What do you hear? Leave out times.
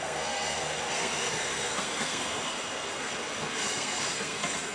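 SS8 electric locomotive and a long rake of passenger coaches rolling past, wheels clacking and rumbling on the rails.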